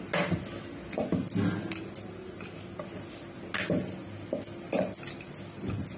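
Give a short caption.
Wooden rolling pin working a thick round of wheat-and-jaggery dough on a wooden board.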